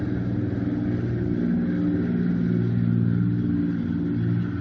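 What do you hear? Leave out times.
Powerboat engines running hard under way, heard from inside the wheelhouse as a steady drone that gets louder over the stretch, with faint voices in the background.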